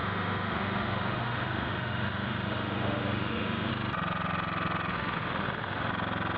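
Craftsman 16-inch, 21-blade lawn dethatcher with its small four-stroke engine running steadily while the machine is pushed across the lawn. The engine's tone changes abruptly about three and a half seconds in.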